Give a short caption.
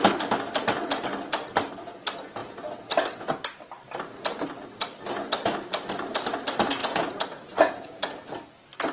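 Domestic sewing machine stitching a seam in two runs of rapid, even needle strokes.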